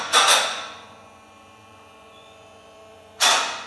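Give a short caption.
Electric motor of a four-post vehicle lift running steadily.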